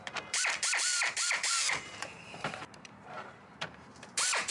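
Ratchet and socket tightening the radiator fan shroud bolts: a run of short bursts of rapid clicking in the first two seconds, a pause, then two more bursts near the end.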